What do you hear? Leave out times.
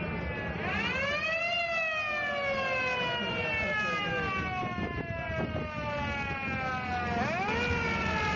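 Vintage 1960 ambulance siren sounding in a repeating cycle: the pitch sweeps up quickly.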